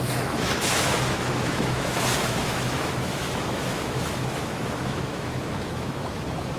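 Four Mercury Racing 450R outboards running at low speed with a steady low hum, under the wash of water along the hull and wind on the microphone. A sharp knock comes right at the start, and two louder swooshes come about a half and two seconds in.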